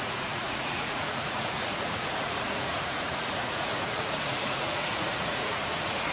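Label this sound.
birds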